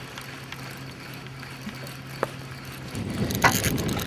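A steady low hum, then from about three seconds in a spinning fishing reel being cranked, a dense gear rattle as line is wound in.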